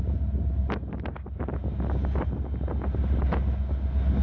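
Freight train passing close by: a steady heavy rumble with wheels clicking sharply and irregularly over the rail joints. Wind is buffeting the microphone.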